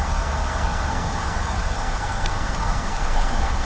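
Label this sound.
room tone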